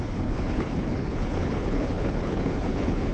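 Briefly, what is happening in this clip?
Yamaha R15M motorcycle under way: a steady, even rush of engine, tyre and wind noise as it is ridden over a rough, patched stretch of road.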